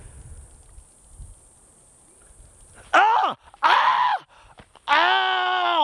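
A man groaning with his tongue held out of his mouth, reacting to a harvester ant crawling on his tongue. After about three seconds of faint low rumble come two short groans, then one long steady groan held to the end.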